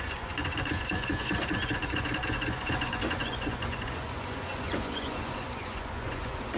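Rapid clicking and scraping as a smoldering smudge bundle is pressed and rubbed against a glass bowl of burning embers, thinning out after a few seconds, with a single sharper click near the end.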